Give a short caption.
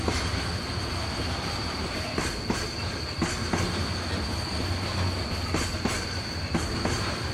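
Container wagons of a freight train rolling past, their wheels clattering and clicking over the rail joints. A steady high-pitched tone runs throughout.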